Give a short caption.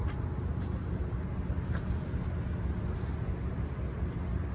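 Steady low rumble and hum of a moored cruise ship's onboard machinery, with no change in level.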